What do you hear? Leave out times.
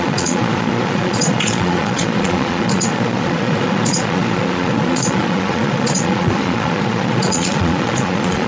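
Computer mouse buttons clicking, about twenty crisp single clicks at irregular intervals, as faces are painted one by one with SketchUp's paint bucket. A faint steady room hum runs under the clicks.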